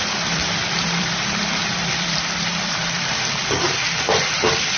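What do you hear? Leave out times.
Chopped onion and tomato sizzling in hot oil in a metal kadai, a steady frying hiss.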